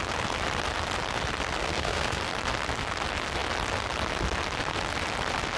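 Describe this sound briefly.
Steady rain falling on an umbrella overhead and on the water around it, an even, unbroken hiss with a low rumble beneath.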